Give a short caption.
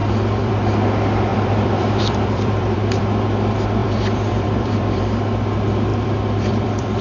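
A steady low mechanical or electrical hum, like a running motor or appliance, with a few faint light clicks.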